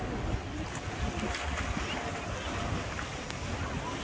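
Wind noise on the microphone over the steady wash of ocean waves and splashing water.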